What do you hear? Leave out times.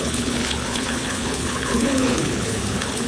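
Meat sizzling on a hot barbecue grill, a steady hiss with scattered crackling pops of fat.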